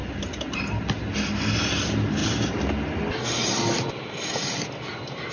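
Pen-style craft knife drawn along a metal ruler, slicing paper on a cutting mat: a few faint scraping strokes.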